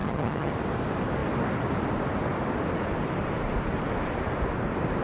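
Steady rushing noise of wind on the microphone and sea water around a kayak on open water, with a low rumble.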